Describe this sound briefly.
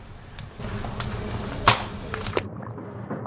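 Hot cast-iron pan sizzling and crackling, with many sharp pops and clicks over a hiss.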